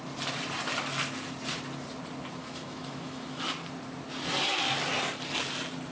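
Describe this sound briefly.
Blue masking tape being peeled off the edge of a resin-coated canvas: a few short tearing rips.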